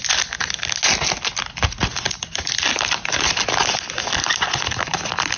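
Foil wrapper of a Magic: The Gathering booster pack crinkling and tearing as it is pulled open by hand, a dense run of small crackles.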